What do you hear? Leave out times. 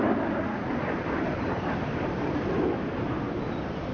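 USAF Thunderbirds F-16 Fighting Falcon flying past at a distance.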